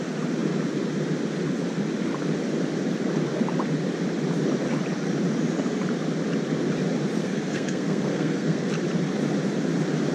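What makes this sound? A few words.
creek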